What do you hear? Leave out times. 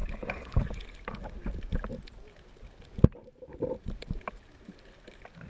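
Muffled underwater sound picked up by an action camera in its waterproof housing: irregular sloshing, knocks and bubbling from the swimmer's movement through the water.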